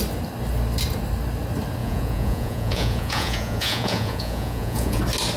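Light, scattered clicks and knocks of raw pork loin pieces being pushed and arranged by hand in a plastic air fryer basket, over a low steady hum.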